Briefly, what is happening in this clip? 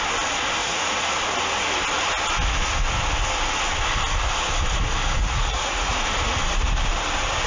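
Steady steam hiss from a Belgian steam tram locomotive standing in steam.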